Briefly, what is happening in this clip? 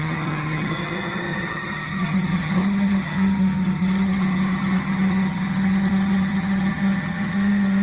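BMW K1200R Sport's inline-four engine heard from the handlebars while riding.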